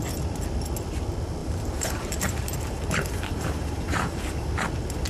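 A dog burrowing and rolling in fresh snow: irregular short crunches and scuffs, starting about one and a half seconds in.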